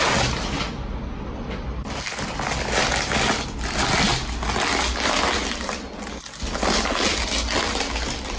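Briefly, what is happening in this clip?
Plastic packaging crinkling as it is handled: a plastic mailer bag and a clear poly bag holding clothes rustling in irregular bursts.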